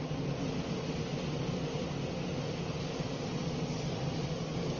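An electric fan running with a steady hum and hiss.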